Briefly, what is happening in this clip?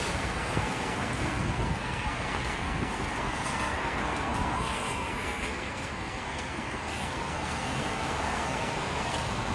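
Steady road traffic noise: cars and other vehicles running along a multi-lane city road.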